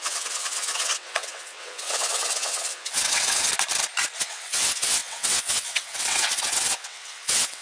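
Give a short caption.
A brush scrubbing an aluminium 3S-FE cam cover coated in pink soap paste: a rough, scratchy rubbing.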